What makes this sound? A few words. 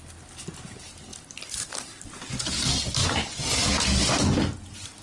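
paper rustling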